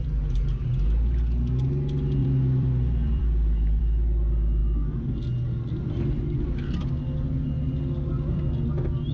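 Jeep Cherokee XJ engine running, heard from inside the cab as it creeps over dirt, a deep rumble that briefly rises and falls in pitch about one and a half seconds in and eases off about halfway through.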